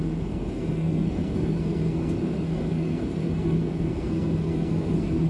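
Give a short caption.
Steady cabin noise of a jet airliner on the ground with its engines idling.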